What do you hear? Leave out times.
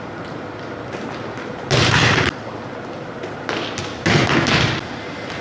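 Volleyballs being struck and hitting the hard gym floor.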